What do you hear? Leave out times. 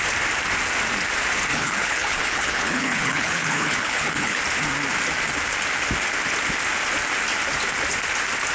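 Steady rain falling, an even hiss that keeps on without change.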